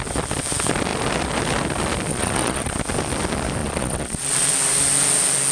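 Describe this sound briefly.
Small camera drone's propellers and motors humming steadily with a high whine.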